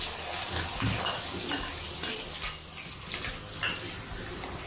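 Freshly added chopped onion sizzling in hot oil in an iron kadhai while a steel spoon stirs it, with a few sharp scrapes and clinks of the spoon against the pan.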